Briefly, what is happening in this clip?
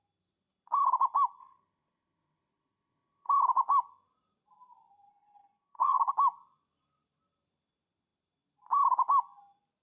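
Zebra dove (perkutut) cooing.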